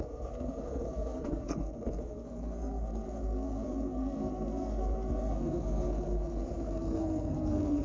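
E-Ride Pro SS electric dirt bike running along under way, its motor whine dropping in pitch over the last few seconds as it slows, over a heavy low rumble of wind on the microphone.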